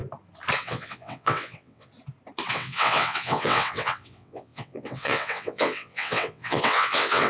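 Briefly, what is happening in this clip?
Trading card pack wrappers being torn open and crinkled, and cards shuffled by hand, in irregular bursts of rustling with short pauses between them.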